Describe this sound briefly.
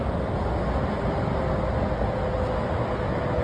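Passing road traffic.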